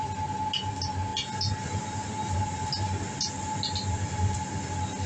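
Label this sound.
dishes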